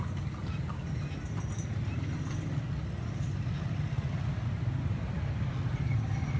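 Horse-drawn kalesa rolling along a street, a steady low rumble with a few faint knocks.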